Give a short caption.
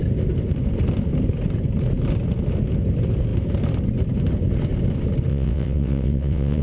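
Zlin Z-126's Walter Minor four-cylinder piston engine and propeller running steadily, heard from the cockpit as an even, muffled drone.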